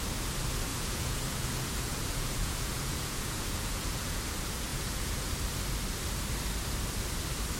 Unnamed Road, Malton, UK - if you go down to the woods ...
If you go down to the woods ... on a BTO one point tawny owl survey ... lavalier mics clipped to sandwich box ... wind through trees ... occasional passing vehicles ... pheasant calls early on ... not much else ...